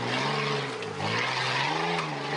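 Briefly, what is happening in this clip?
An off-road 4x4's engine working hard under load on a climb, its revs swinging up and down over and over.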